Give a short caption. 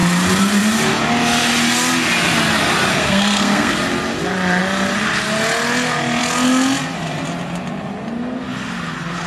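Audi Coupe quattro engine revving hard again and again, its pitch climbing under acceleration and dropping on lift-off and braking, as the car is thrown through tight turns.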